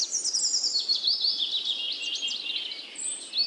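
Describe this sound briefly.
Birds chirping and trilling in quick, busy phrases, with stretches of a steady high insect-like buzz.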